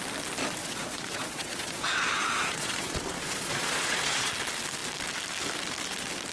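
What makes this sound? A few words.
background noise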